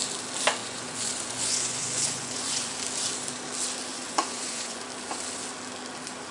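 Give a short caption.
Butter with ginger and coriander sizzling under a pita bread on a hot nonstick tawa as the bread is turned and pressed with a plastic spatula, with a few sharp clicks of the spatula against the pan. The sizzling slowly dies down, over a steady low hum.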